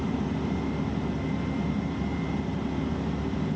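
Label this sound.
truck engine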